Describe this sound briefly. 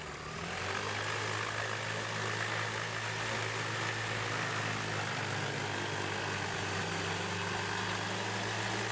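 Yamaha Genesis RX1 143 hp four-cylinder four-stroke snowmobile engine, converted to power a gyroplane, running steadily and driving its pusher propeller.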